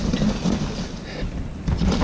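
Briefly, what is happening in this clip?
Mountain bikes riding a dry dirt trail: tyres crunching over loose dirt and leaf litter, with rattling from the bikes and wind buffeting the microphone.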